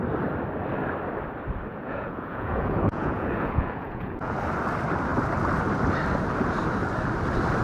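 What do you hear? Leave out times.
Surf breaking and washing up the sand at the water's edge, with wind buffeting the microphone.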